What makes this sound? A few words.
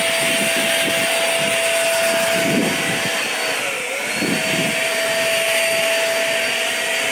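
paint sprayer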